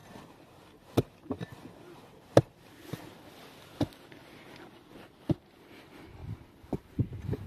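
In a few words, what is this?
knocking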